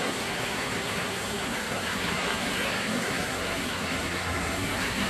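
Wave pool surf churning and splashing: a loud, steady rushing noise with no pauses.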